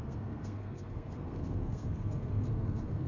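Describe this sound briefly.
Steady low rumble of road and engine noise inside a moving car's cabin at road speed.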